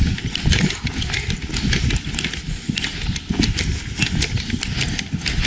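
Horse's hooves clip-clopping as it is ridden: quick, uneven clicks several times a second over a low rumble.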